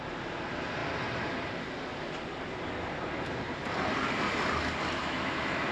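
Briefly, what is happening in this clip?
Lorry running at low speed, heard from inside the cab as a steady rumble.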